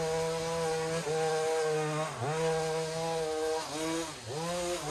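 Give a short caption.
Husqvarna petrol hedge trimmer's two-stroke engine running at high revs.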